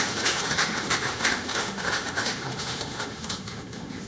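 Audience applauding: a patter of scattered claps that thins out and fades.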